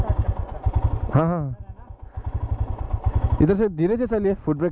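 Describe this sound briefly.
Single-cylinder Royal Enfield motorcycle engines running at low speed on a rough, rocky dirt track, with a steady low pulse from the exhaust.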